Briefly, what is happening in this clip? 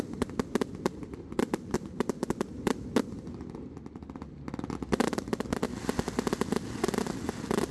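Fireworks display.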